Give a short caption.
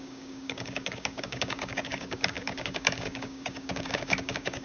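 Typing on a QSENN DT35 87 mechanical keyboard with its stock Otemu Lime V3 silent tactile switches, polycarbonate plate, full foam dampening and PBT keycaps: a continuous run of rapid keystrokes.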